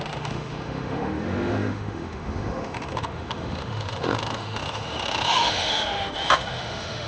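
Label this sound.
RC car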